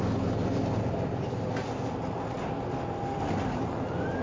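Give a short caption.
Mercedes-Benz Citaro G C2 articulated bus standing with its engine idling, a steady low hum.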